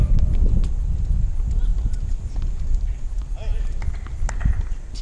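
Low rumble of wind on an outdoor microphone, with a few faint sharp knocks of tennis balls being hit or bounced on the courts, and brief faint distant voices.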